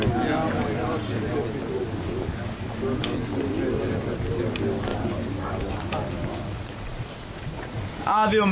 Sant'Agnello, Italie - Black procession of the Easter
At 3 o'clock in the night, more than 200 men walk in the village with the 'Black Madonna'. They move slowly, all the bodies and faces hidden in a black suit, singing and praying.
Sant'Agnello Naples, Italy, 18 April